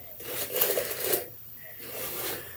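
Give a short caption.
Hairbrush drawn back through long hair in repeated strokes.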